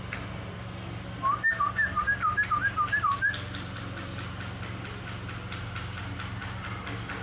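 Whistling: a quick run of about a dozen short notes, alternating between a lower and a higher pitch at roughly six notes a second, lasting about two seconds.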